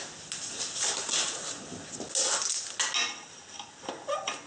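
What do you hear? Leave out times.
Socket ratchet clicking in short runs and loose metal parts clinking as bolts are undone on an engine's fuel line and intake manifold fittings.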